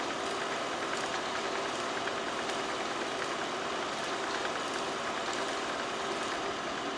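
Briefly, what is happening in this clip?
A film projector running: a steady mechanical whirr with a low hum and faint, evenly spaced ticks.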